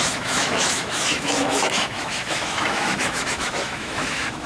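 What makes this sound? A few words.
whiteboard eraser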